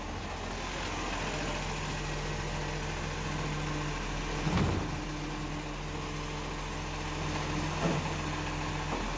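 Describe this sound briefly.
Iveco side-loader recycling truck running, its engine raised to a steady drone while the automated arm lifts a wheelie bin and tips it into the hopper.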